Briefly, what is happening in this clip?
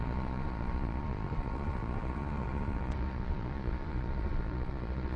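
Helicopter engine and rotor running steadily, a dense rumble with a steady whine on top.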